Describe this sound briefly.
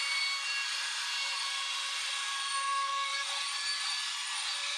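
Trim router running steadily with a high whine while cutting the edge of spruce boards.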